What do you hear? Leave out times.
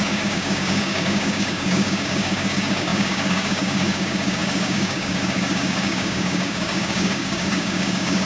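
1962 Ford F-100's inline-six engine idling steadily.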